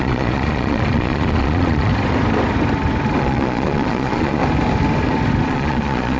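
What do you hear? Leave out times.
An engine running steadily at an even speed, with a constant low rumble.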